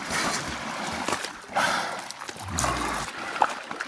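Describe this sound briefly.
Water splashing and sloshing as beluga whales move at the surface, with a few short rising squeaks from the belugas.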